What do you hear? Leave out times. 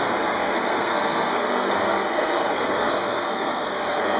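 Metal lathe running steadily as it turns a steel bar between centres.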